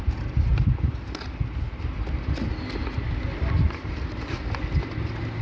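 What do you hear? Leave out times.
Sheet of paper being folded and creased by hand, with faint crackles and clicks, over a louder uneven low rumble.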